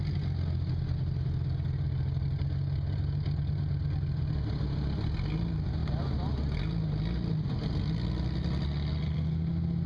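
Off-road vehicle engine running steadily and loudly, its pitch wavering up and down a little in the second half as it is worked on the rocky climb.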